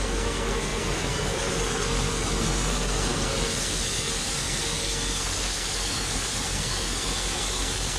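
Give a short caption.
Portable grain augers running with a steady mechanical hum and rattle while shelled corn pours from a truck into the auger hopper.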